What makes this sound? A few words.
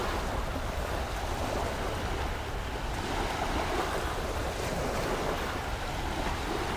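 ocean waves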